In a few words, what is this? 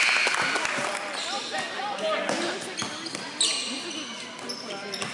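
buzzer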